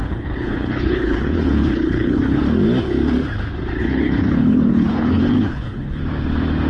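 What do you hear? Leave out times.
Off-road vehicle engine revving up and down over and over while driving a rough trail, with clattering and scraping from the vehicle.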